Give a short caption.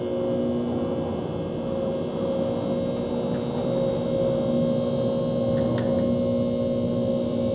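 Two-post car lift raising a car: its electric hydraulic pump motor running with a steady hum.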